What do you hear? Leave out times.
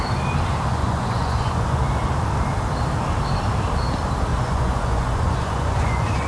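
Small garden birds giving short, faint high chirps in scattered groups over a steady low background rumble.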